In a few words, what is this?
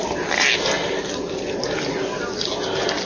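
cabbage leaves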